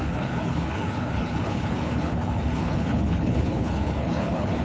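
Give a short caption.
Steady engine and road rumble heard inside a bus cruising at highway speed, with a few faint steady tones over a continuous low roar.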